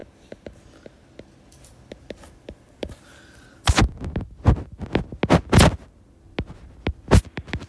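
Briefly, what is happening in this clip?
Stylus tapping and clicking on a tablet screen while handwriting.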